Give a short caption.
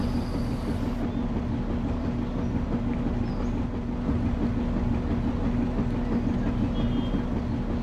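Small battery-powered electric motor driving a miniature tin-can cement mixer, running steadily with a constant hum and a continuous low rattle from the drum and its drive.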